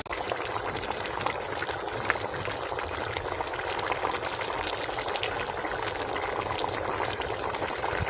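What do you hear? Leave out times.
Chicken karahi curry boiling in an aluminium pot over a wood fire: a steady, dense bubbling.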